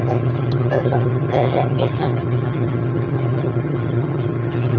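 A steady low hum, with a few light clicks and taps in the first two seconds.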